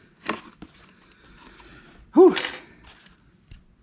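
Light rustling and a few small clicks from a plastic shift-console piece and its old cloth shift boot being handled and turned over. A short vocal sound from a person about two and a half seconds in is the loudest thing.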